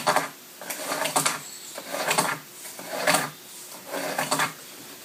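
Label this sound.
pencil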